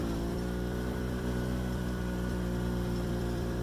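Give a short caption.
Snowmobile engine running steadily under load, its pitch dipping and recovering a few times.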